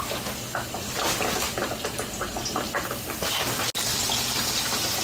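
Cornmeal-coated perch frying in hot oil in a cast iron skillet: a soft, steady sizzle with scattered small pops and crackles. A single sharp click about four seconds in.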